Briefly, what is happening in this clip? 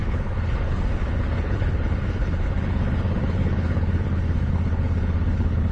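Honda CRF1100L Africa Twin's 1084 cc parallel-twin engine running under way at steady revs.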